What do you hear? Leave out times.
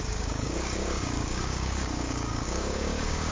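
Trial motorcycle engine running at low revs.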